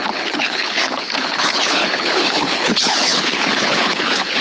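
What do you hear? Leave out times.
Loud rustling, scraping and knocking as a handheld camera is grabbed and jostled at close range, with a voice now and then.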